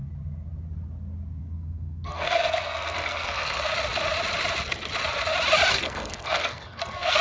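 Electric motor and gears of a small RC rock-crawler truck whining as it drives, picked up close by the phone riding on it. The whine starts suddenly about one and a half seconds in, wavers in pitch, and drops out briefly near the end.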